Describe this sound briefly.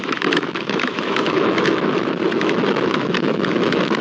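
Heavy rain pouring down in a storm.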